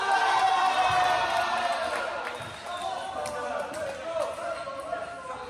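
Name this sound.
referee whistle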